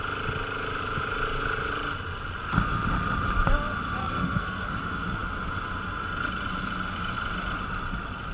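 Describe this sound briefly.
Bajaj Pulsar RS200's single-cylinder engine running at low speed on a rough dirt track.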